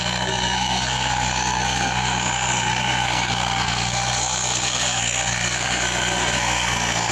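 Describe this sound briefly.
Farm tractor engine running steadily as it drives a rotary tiller through a rice field.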